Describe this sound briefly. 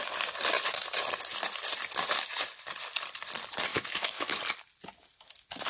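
Crinkling, rustling and tearing of packaging as a bundle of comics is unwrapped and handled, in a run of irregular crackles.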